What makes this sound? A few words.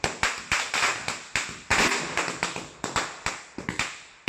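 firecracker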